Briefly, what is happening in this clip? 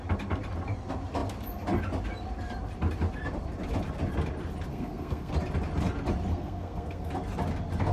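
Ffestiniog Railway narrow-gauge carriage in motion, heard from inside: a steady low rumble with frequent irregular clicks and rattles.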